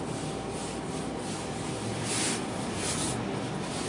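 A whiteboard eraser rubbing marker writing off the board, with two louder wiping strokes about two and three seconds in.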